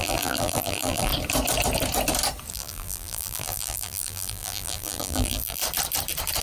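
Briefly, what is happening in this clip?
Rabbits drinking from the metal sipper tube of a hanging water bottle.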